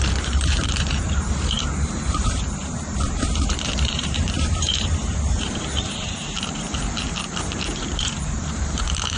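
Small clicks and scrapes of fishing pliers and tackle being handled close to the microphone, with a busier run of clicks near the end, over a low steady rumble.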